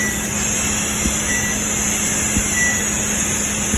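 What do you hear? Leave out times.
Laser hair-removal machine running with a steady fan hum.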